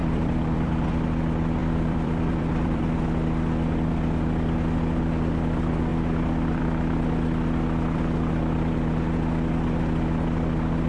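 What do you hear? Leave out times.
Small aircraft's engine and propeller idling on the ground before take-off, at a steady, unchanging pitch.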